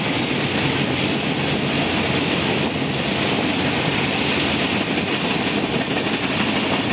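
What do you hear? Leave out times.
Union Pacific freight locomotive's multi-tone air horn sounding for the grade crossing.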